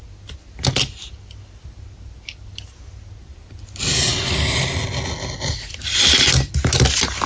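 A snap-off craft knife drawn along a metal ruler, slicing through envelope paper in one steady scraping stroke of about two seconds, trimming the envelope. It is followed by a louder burst of paper crackling and knocks as the paper is handled and the ruler moved.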